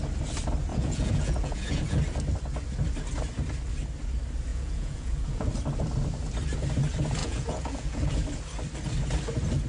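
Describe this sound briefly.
Car cabin noise while driving: a steady low rumble of engine and tyres on the road, with a few short knocks from bumps.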